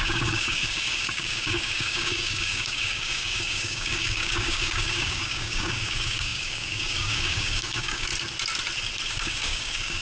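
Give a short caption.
Mountain bike rolling along a dirt trail: steady tyre noise on dirt and gravel, broken by scattered sharp clicks and rattles from the bike over bumps.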